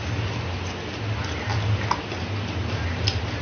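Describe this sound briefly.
Close eating sounds of fuchka (pani puri): small crisp clicks and crackles as the hollow fried puris are handled.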